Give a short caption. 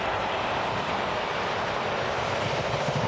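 A container freight train hauled by a Class 86 electric locomotive passing close by at speed: the locomotive goes by early on.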